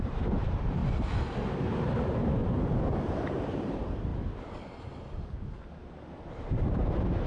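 Wind buffeting the microphone over the wash of sea waves on the shore, with a louder rumble of wind about six and a half seconds in.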